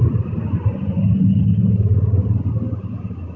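A low rumble over a phone-quality line, swelling about one and a half seconds in and fading away near the end.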